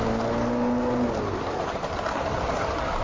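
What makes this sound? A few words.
skateboard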